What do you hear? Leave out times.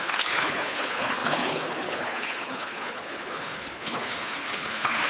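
Ice hockey play in a rink: skates scraping the ice, with a few sharp knocks of sticks, puck or boards.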